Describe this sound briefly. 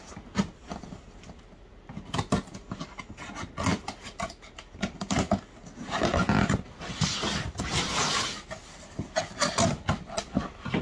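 Cardboard shipping box being handled and its packing tape cut and torn open.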